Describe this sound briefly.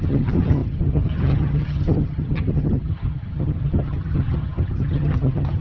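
Steady, loud wind buffeting the microphone on a small open boat at sea, with waves lapping against the hull.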